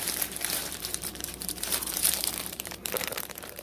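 Clear plastic flag packaging crinkling and rustling as it is handled, a steady run of small crackles that stops near the end.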